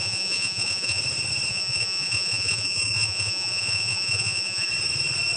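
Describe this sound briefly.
Steady high-pitched insect drone, one unbroken shrill tone with overtones, over a faint low rumble.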